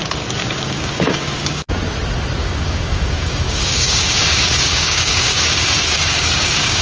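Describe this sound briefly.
Raw bacon strips sizzling on a hot round griddle pan.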